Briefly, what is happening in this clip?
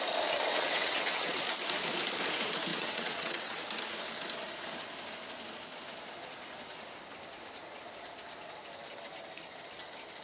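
Accucraft DSP&P 2-8-0 live-steam model locomotive running on garden-railway track: a fast clatter with a steady hiss.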